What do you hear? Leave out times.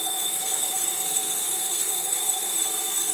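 Metal lathe running steadily while a turning tool cuts down a metal bar: a constant machine whine with a few fixed high tones over a cutting hiss.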